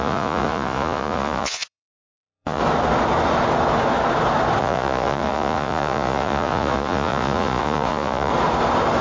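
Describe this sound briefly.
Steady city traffic noise.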